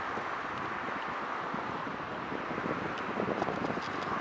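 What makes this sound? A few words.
road traffic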